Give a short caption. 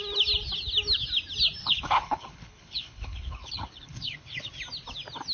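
A flock of chickens calling.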